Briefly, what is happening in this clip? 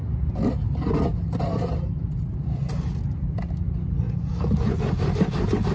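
Gritty scraping and rustling of wet gravel-laden concrete being scooped and worked into a plastic tile mould, over a steady low rumble.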